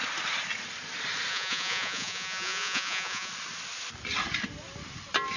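Potato wedges sizzling loudly in hot oil and spice paste in a large kadai as they are stirred, the first stage of sautéing (koshano) the potatoes with the masala. Near the end the sizzle drops away and a long metal spatula clinks and scrapes against the pan a few times.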